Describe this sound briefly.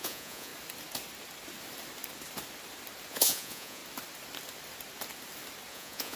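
Hand tools hacking at undergrowth.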